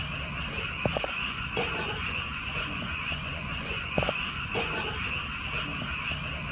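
A dense chorus of many frogs calling at once, a steady shrill din of croaking that cuts off suddenly just before the end.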